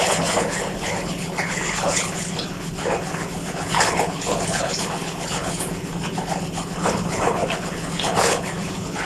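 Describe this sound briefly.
A whisk beating yogurt starter into warm milk in a bowl.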